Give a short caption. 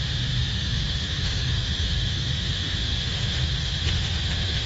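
A steady high-pitched drone of insects over a low rumble.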